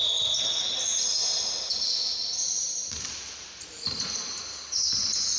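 Basketball game on a wooden court: sneakers squeaking in high-pitched, shifting chirps, with a few separate thuds of the ball bouncing and feet landing about a second apart.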